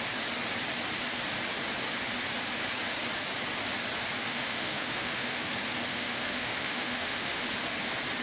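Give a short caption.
Rushing water from a forest waterfall and stream: a steady, loud wash of noise.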